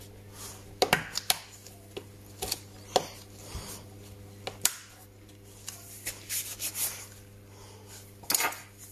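Scattered small clicks and taps of plastic and metal parts as gloved fingers press components of an opened Samsung Galaxy S9 Plus back into place. The louder clicks come about a second and a half, three, four and a half and eight and a half seconds in, with a run of softer taps in between. A low steady hum lies underneath.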